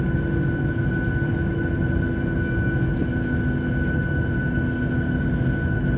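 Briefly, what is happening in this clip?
Boeing 737-700's CFM56-7B jet engines running through start-up, heard inside the cabin over the wing: a steady high whine over a lower hum and rumble.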